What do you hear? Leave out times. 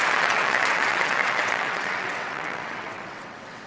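Concert audience applauding.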